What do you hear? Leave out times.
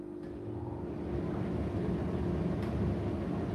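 Indesit IDC8T3 condenser tumble dryer running, with a steady motor hum and the noise of the turning drum.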